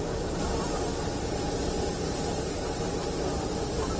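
Steady noise of a parked jet airliner running on the apron: a constant high whine over an even rumble, with no change in pitch or loudness.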